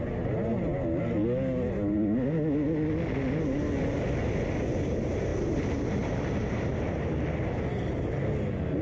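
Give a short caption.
2001 Honda CR250R motocross bike's two-stroke single-cylinder engine being ridden hard, revving up and falling off again over and over as the throttle is worked.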